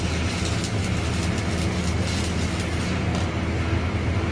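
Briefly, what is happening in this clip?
Stick-welding arc crackling over a steady low mechanical hum.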